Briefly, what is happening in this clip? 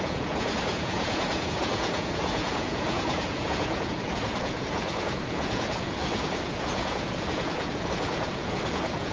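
BTPN cylindrical fuel tank wagons of a freight train running past, their wheels giving a steady, rapid clickety-clack over the rail joints, with the rumble and rattle of the wagons going by.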